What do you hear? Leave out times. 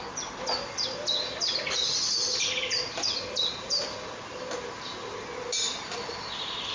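Birds singing and chirping.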